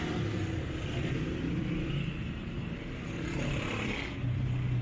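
City street traffic: motor vehicle engines running and passing close by, with a low steady rumble and a brief louder rush about three seconds in that cuts off sharply.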